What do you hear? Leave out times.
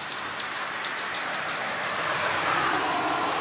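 A bird calling a quick run of about a dozen repeated high notes, each rising and falling, over steady outdoor noise.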